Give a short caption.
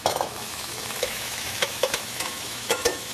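Shrimp and bay scallops sizzling in hot olive oil in a sauté pan, with a few sharp clinks of a utensil against the pan as they are stirred.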